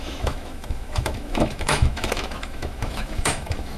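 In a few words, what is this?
printer housing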